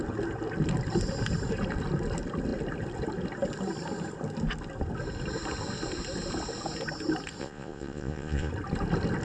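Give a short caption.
Scuba diver breathing through a regulator underwater.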